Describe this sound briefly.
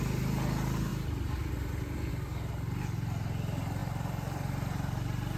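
Motorcycle engine running while riding, with road and wind noise.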